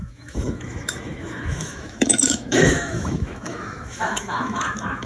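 Loose plastic LEGO bricks clicking and clattering as a hand picks through a pile of pieces, with the loudest cluster of clicks a little past halfway.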